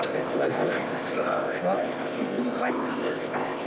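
Several people talking over one another in a crowded room: indistinct chatter.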